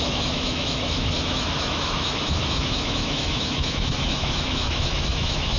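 Steady outdoor hiss with a fast, even, high-pitched pulsing running through it. Low, irregular buffeting of wind on the microphone comes in near the end.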